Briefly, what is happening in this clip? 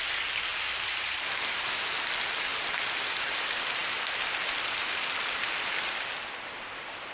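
Small waterfalls splashing over mossy rock ledges into shallow pools.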